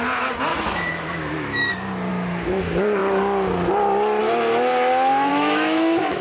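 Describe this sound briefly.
Rally cars at full throttle through a hairpin: engine notes climbing in repeated sweeps that break off at each lift-off and gear change. Most of it is a Porsche 911 Carrera RS 3.0's air-cooled flat-six.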